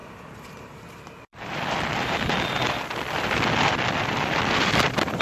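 Loud, rough wind noise buffeting the microphone, starting suddenly about one and a half seconds in after a short stretch of quieter steady background.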